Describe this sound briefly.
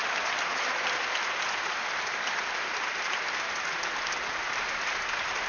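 Large concert-hall audience applauding steadily in an ovation at the close of a piano concerto.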